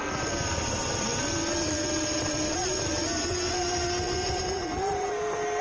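Electric RC speedboat running hard on the water. Its brushless motor gives a high whine whose pitch keeps shifting up and down with the throttle, over a rushing noise.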